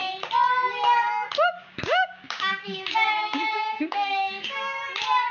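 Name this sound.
children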